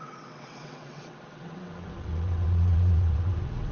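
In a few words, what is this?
air compressor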